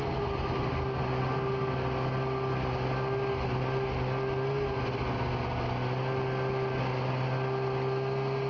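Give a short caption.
Snowmobile engine running close up while riding.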